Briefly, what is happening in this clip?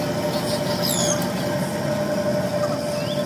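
Riverside dock ambience: a steady low drone with a constant hum, and small birds chirping now and then.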